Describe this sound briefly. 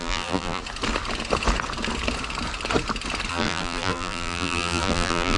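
Mountain bike rolling over rough, rocky trail.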